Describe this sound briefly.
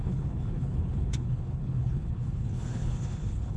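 Nissan Navara D40 pickup's engine and road noise heard inside the cab: a steady low drone as the truck pulls up a steep hill.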